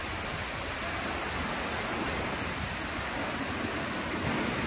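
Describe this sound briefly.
Touchless automatic car wash spraying a car with high-pressure water jets: a steady, loud hiss of spray and water drumming on the car.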